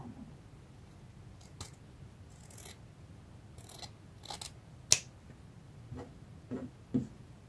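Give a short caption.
Small scissors snipping through sewn cotton patchwork, a handful of quiet separate cuts along the diagonal between the seams.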